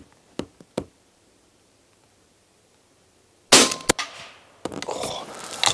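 Fully suppressed De Lisle carbine firing a subsonic .45 ACP round: a short, muted report, then, under half a second later, a sharp crack of the bullet striking the target board 75 yards downrange. Metallic clatter of the bolt being worked follows near the end.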